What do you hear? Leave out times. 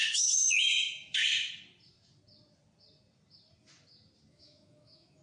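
Orange-headed thrush (anis merah) singing in loud bouts of rapid, varied phrases full of quick falling sweeps.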